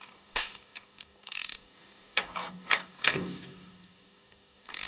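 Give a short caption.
Ratchet wrench clicking in about six short bursts as it turns a filter tool, tightening a new spin-on oil filter on a motorcycle engine.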